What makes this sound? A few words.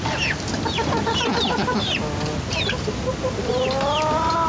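chickens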